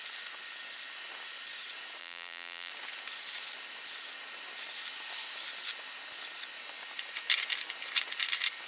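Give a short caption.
Irregular metallic clicks, taps and scrapes of a welded steel workpiece and an arc-welding electrode holder being handled at a vise, over a steady hiss.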